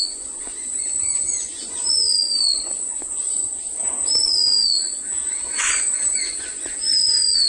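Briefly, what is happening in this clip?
Outdoor ambience: a steady, high-pitched insect whine.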